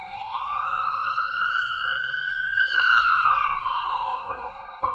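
Emergency vehicle siren wailing in a slow up-and-down sweep: falling, rising steadily for about two and a half seconds, then falling again. Piano notes come in near the end.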